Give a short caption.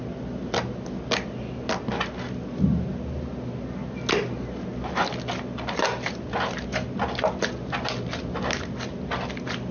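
Slime tinted with gold and purple eyeshadow being folded and squeezed by hand, giving sharp popping clicks.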